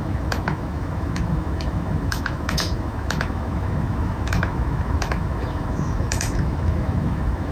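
About a dozen small plastic clicks at uneven intervals: the buttons of a TV remote being pressed to scroll through a menu, in a near-silent room.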